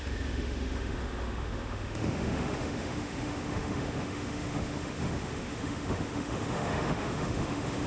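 Adventure motorcycle engine running while riding, a loud steady drone with a low hum. The sound changes abruptly about one and a half seconds in.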